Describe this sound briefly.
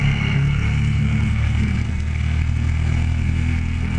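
Motorcycle engine running steadily under way.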